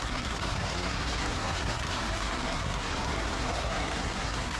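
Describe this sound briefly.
Heavy freezing rain coming down, a dense steady hiss with a low rumble underneath.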